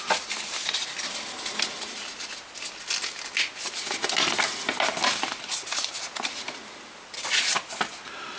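A folded paper leaflet being handled and unfolded by hand: crisp paper crackles and rustles, with the loudest sharp crinkles bunched around the middle and a short burst again near the end.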